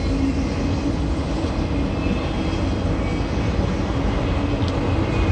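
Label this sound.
freight train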